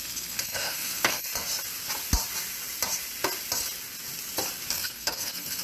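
Beef pieces sizzling in hot oil in a wok, with a steady hiss, while a spatula stirs and tosses them, scraping and knocking against the pan at irregular moments.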